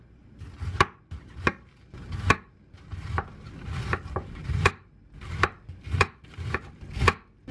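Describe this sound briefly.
A kitchen knife chopping cabbage on a wooden cutting board.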